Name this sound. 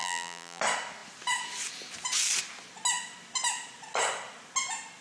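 squeaky toy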